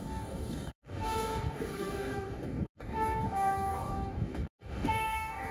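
Two-tone train horn sounding three times in short clips, each a higher note stepping down to a lower one, over the low rumble of the train.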